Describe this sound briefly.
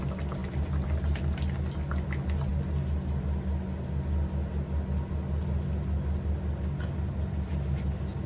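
Wild boar chops simmering in a pan of whiskey sauce, a faint bubbling crackle, with a few sharp clicks of metal tongs against the frying pan as the chops are lifted out. A steady low hum runs underneath.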